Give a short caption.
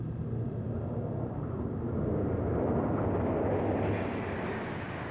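German ICE high-speed electric train passing at speed.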